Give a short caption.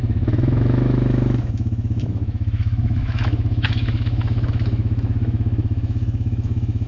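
Honda Recon ES 250 ATV's single-cylinder four-stroke engine running at low trail speed.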